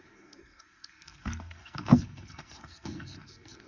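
Pigeons cooing in a few low calls, with one sharp, louder sound just after two seconds in.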